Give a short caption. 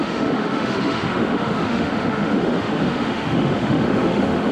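Airbus A321neo's Pratt & Whitney PW1100G geared turbofan engines running at taxi power as the airliner taxis past: a steady jet rumble with a steady whine held at one pitch.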